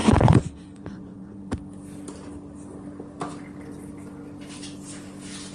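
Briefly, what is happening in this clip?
Handling noise from a phone being moved and set down.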